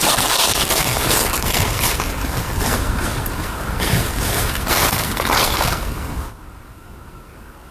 Sound effects > Human sounds and actions
walking very slow
Very slow walking in the forest
forest, slow, walk, walking